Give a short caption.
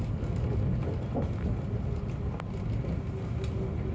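Chiba Urban Monorail Type 0 suspended monorail running along its overhead track, heard from the driver's cab: a steady low rumble from its rubber-tyred bogies in the track beam, with a few faint clicks and knocks.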